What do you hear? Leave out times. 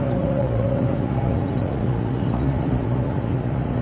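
Kobelco SK200-8 excavator's diesel engine and hydraulics running steadily under load while it digs and lifts sand, heard from inside the cab.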